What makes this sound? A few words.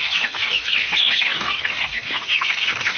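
chicken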